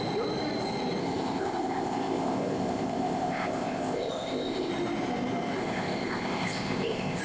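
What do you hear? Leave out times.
Keikyu electric train running into the station platform and slowing to a stop, with a steady loud rumble of wheels and motors.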